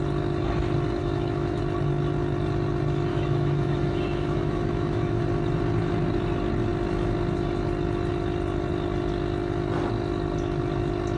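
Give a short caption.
Aquarium air pump humming steadily, with air bubbling up through the water of a goldfish bowl.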